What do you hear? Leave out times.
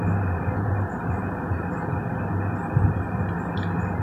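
Electric fan running: a steady hiss with an uneven low rumble and a faint steady high whine, broken by a few faint clicks.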